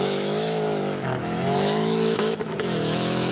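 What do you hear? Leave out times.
Off-road race buggy's engine revving up and down again and again as it slides through tight dirt turns, with a hiss of tyres and spraying dirt.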